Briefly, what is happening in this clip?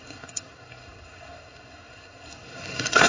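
Small metal scissors snipping faintly at the quill end of a turkey feather.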